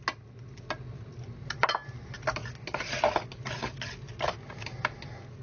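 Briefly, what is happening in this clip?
A fork clinking and scraping against a stainless steel saucepan in quick, irregular taps as it stirs flour into a thick cake batter, over a steady low hum.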